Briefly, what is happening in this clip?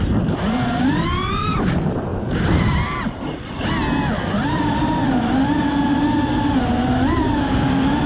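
FPV freestyle quadcopter's brushless motors and propellers, a steady pitched whine that rises and falls with the throttle.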